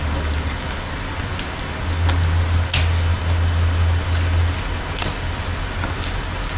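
Scattered small clicks and taps of Huawei Ascend G510 smartphone parts being handled and pressed together by gloved hands during reassembly, over a low steady hum.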